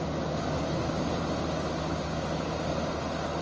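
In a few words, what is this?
boat engine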